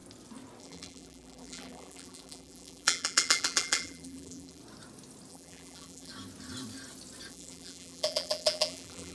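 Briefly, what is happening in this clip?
Kitchen clatter of a frying pan and utensils: a few separate knocks and clinks.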